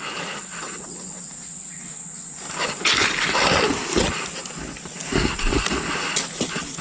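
A steady high-pitched insect drone, with rustling and a few short knocks from close handling about three seconds in and again around five to six seconds.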